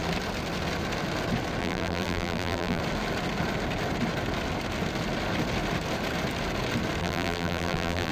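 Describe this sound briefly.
Heavy downpour falling on a car, heard from inside the car: a steady, even rush of rain.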